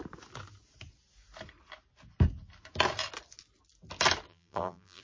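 A few separate taps and clatters of small hard objects being handled and set down on a work table, with a dull thump about two seconds in.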